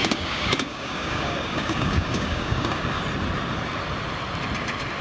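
Ride-on miniature train with passengers running along a 5-inch gauge raised track, its wheels rumbling steadily on the rails with a few sharp clicks near the start.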